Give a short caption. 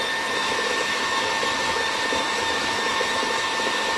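KitchenAid tilt-head stand mixer running at a constant speed: a steady motor whine over a hiss as the beater whips a thin, runny mix of butter and condensed milk.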